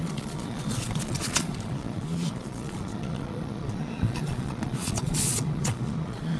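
Trading card being slid into a plastic card sleeve: soft rustling and scraping with a few light clicks, and a brief brushing swish about five and a half seconds in.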